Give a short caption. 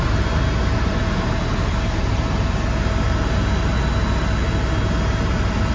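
Tour helicopter in level flight, heard from inside the cabin: a loud, steady low rumble from the rotor with a few steady whining tones from the turbine engine above it.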